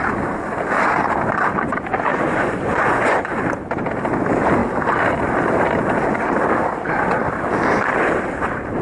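Skis sliding and scraping over packed snow through a series of turns: a continuous rough hiss that swells and scrapes harder on each turn, with wind on the helmet camera's microphone.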